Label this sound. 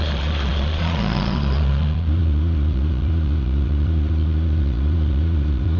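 truck engine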